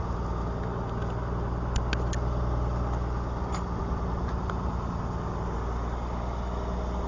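A fishing boat's engine running steadily with a low drone, with three quick sharp clicks about two seconds in.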